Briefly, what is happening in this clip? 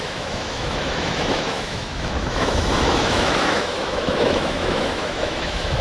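Skis sliding and scraping over snow while wind rushes over the microphone.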